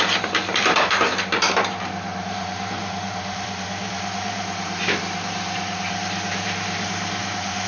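Steady mechanical hum of busy commercial kitchen machinery, with a quick run of metal clatters and knocks at the stove in the first two seconds and one more knock about five seconds in.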